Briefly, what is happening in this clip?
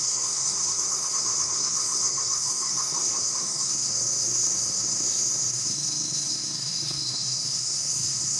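Steady, high-pitched insect chorus that swells and eases in long waves.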